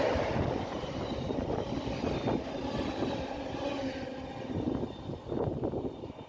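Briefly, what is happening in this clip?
Container freight train's flat wagons rushing past at speed, wheels clicking and rattling over the track. The noise fades steadily as the last wagons pass and the train moves away.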